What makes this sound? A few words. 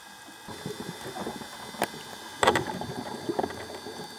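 scuba bubbles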